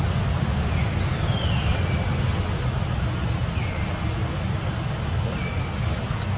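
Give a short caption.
Steady, high-pitched drone of insects in the forest.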